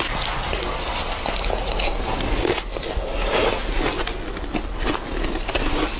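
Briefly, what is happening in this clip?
Close-miked chewing and crunching of mouthfuls of shaved ice: a dense, steady run of small crisp crunches and crackles.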